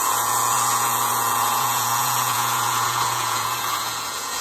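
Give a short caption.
Circular beam saw with a swing table running continuously while cutting across a gang of stacked wooden rafters at a steep bevel, its pitch wavering up and down as the blade's load changes. The cut takes a lot of power.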